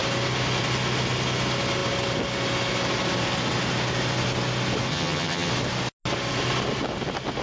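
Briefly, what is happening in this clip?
Tow boat's engine running steadily under way, with wind buffeting the microphone and the rush of churned water from the wake. The sound is broken by two very short silences.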